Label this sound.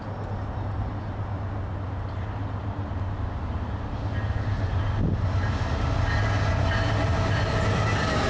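passenger train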